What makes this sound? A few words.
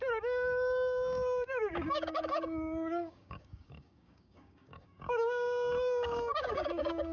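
turkey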